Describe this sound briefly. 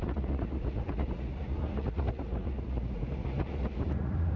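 Diesel railcar running along the track, heard from on board: a steady rumble and wheel clatter with wind noise on the microphone.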